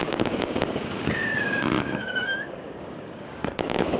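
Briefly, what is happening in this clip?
1-inch, 250-shot consumer fireworks battery firing in rapid succession, with dense cracks, pops and crackling bursts throughout.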